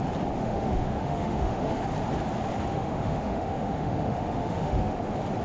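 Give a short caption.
Steady rush of whitewater in a steep class IV boulder-garden creek running at about 1280 cfs, heard from a kayak in the rapids.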